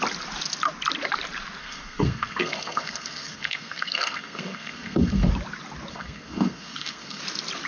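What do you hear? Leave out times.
A wooden canoe being paddled on calm water.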